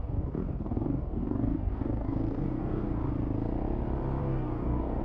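Yamaha dirt bike engine running under throttle on the move, heard from the rider's own bike with wind rush. Its pitch climbs in the first second or two, then holds steady.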